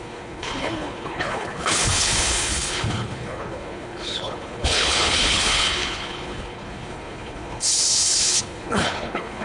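A weightlifter setting up and unracking a loaded barbell for a high-bar squat. Two sudden, loud, noisy bursts come a few seconds apart, then a short sharp hiss of breath through the teeth near the end as he braces.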